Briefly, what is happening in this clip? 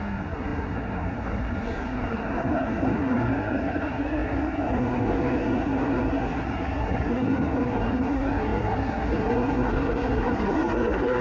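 E233-7000 series electric train accelerating through a tunnel: the traction motor whine rises steadily in pitch over the wheel and running rumble, and the whole grows louder as speed builds.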